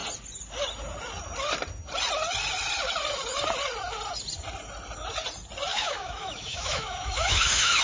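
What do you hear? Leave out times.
Axial SCX10.2 RC rock crawler's electric motor and geared drivetrain whining, the pitch rising and falling with the throttle as it climbs over snowy rocks, with tyres scrabbling in the snow.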